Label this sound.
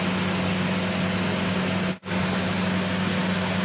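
hum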